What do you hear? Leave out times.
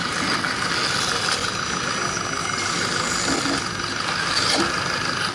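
Electric motors of scale RC crawler trucks whining as they creep over dirt mounds, with short knocks from tyres and chassis on the ground.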